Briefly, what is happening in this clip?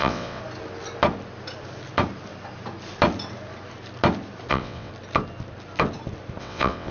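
Cleaver chopping on a cutting board.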